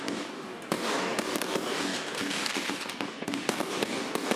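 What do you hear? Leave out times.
A 126-shot fireworks cake firing: dense, rapid volleys of shots launching from its tubes and bursting overhead.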